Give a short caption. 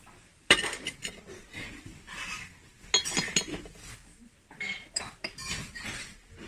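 Porcelain dishes clinking and knocking together as they are set down and moved around by hand in a box. It is a string of separate clinks.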